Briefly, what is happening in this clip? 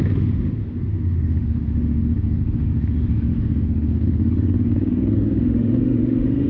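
Yamaha Ténéré 700's parallel-twin engine running steadily while the bike is ridden.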